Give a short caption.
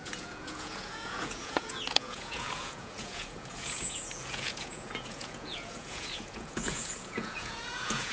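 Chickens clucking now and then in the background, over soft sounds of masala-coated cauliflower and mussels being mixed by hand in a steel bowl.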